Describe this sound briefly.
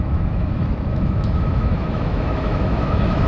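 Train horn sounds two short blasts, each a chord of several notes.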